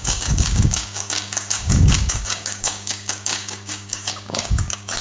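Hand pepper mill being twisted, grinding peppercorns in a rapid run of crisp clicks, with a few soft low thumps, over a faint steady hum.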